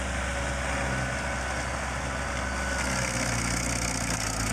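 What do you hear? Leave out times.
Vermeer SC552 stump grinder's engine running steadily while its cutter wheel chews into a stump, with a hiss of flying wood chips.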